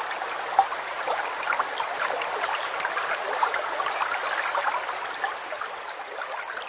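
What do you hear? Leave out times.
A stream of running water trickling and gurgling steadily, with small sharp drip-like clicks scattered through it.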